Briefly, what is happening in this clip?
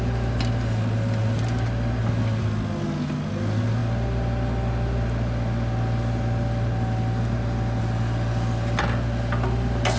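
Bobcat mini excavator's diesel engine running steadily while digging.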